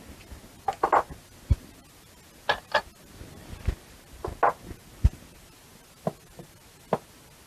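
Casino chips being set down on a craps table's felt and clicking against each other as hard-way bets are placed: a scatter of about ten faint, separate clicks, the loudest about half a second in and again near the middle.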